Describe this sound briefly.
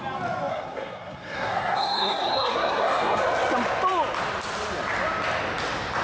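Basketball game in an echoing gym: sneakers squeak on the hardwood floor in repeated short bursts over a ball being dribbled.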